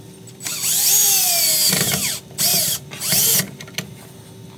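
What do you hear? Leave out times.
Cordless drill-driver running in three bursts against the sheet-metal firewall, its motor whine rising and falling as the trigger is worked.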